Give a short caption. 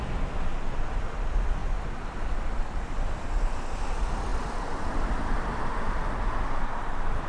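Steady wind rumble buffeting the camera microphone during a bicycle ride.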